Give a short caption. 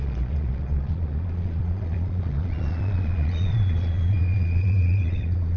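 Steady low hum of a ferry's engine.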